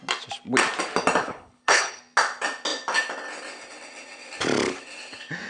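A glass saucepan lid with a steel rim being lifted off a pan and set down on a kitchen worktop: a run of clinks and knocks, then a short ringing clatter.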